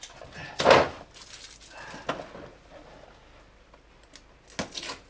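Packing tape being ripped off a cardboard box, a loud tear about a second in and a shorter one near the end, with light rustling and clicks of cardboard being handled.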